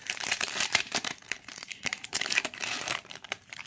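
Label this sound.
foil wrapper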